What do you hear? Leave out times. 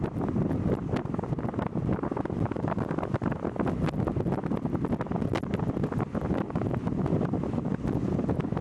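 Steady, loud wind buffeting the microphone of a camera on a moving vehicle, with the vehicle's running and road noise underneath.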